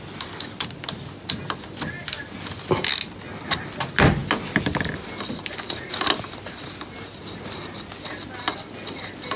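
Scattered small metallic clicks and brief scrapes of a hand tool undoing the cylinder-head bolts on a 250 cc ATV engine, with one sharp metal knock about four seconds in.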